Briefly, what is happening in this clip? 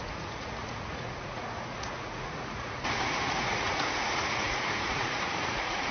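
Steady rain falling, a dense even hiss.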